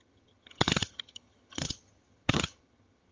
Sound effects > Other mechanisms, engines, machines
Ratchet/Mechanical Screwdriver cranking
Sound from a mechanical screwdriver action. Recorded with an LG Journey Phone